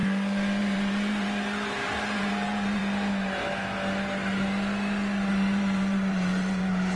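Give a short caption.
Car doing a burnout: the engine is held at high revs at a steady pitch while the spinning rear tyres squeal.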